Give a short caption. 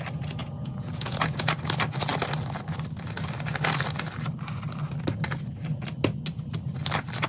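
Paper banknotes rustling and crinkling as bills are pulled from cash envelopes, shuffled through and laid onto piles, with many irregular crisp snaps and flicks of paper, over a faint steady low hum.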